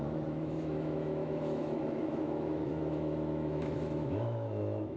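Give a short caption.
Suzuki Hayabusa's inline-four engine through a Racefit aftermarket exhaust, running steadily at idle and low speed with a couple of brief dips in pitch.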